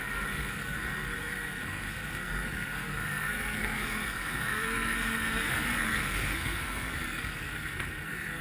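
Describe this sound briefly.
Ski-Doo 800 two-stroke snowmobile engine running on a trail ride, its pitch repeatedly rising and falling as the throttle is opened and eased.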